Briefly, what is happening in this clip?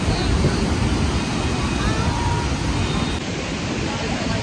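Steady roar of the Iguazú Falls' water plunging over the cliffs, with a crowd of tourists talking faintly under it.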